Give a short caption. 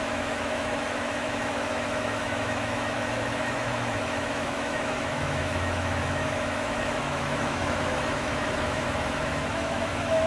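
Steady hum of a powered-up CNC milling machine, with two steady tones.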